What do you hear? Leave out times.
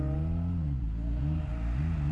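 Motorcycle engine under hard acceleration.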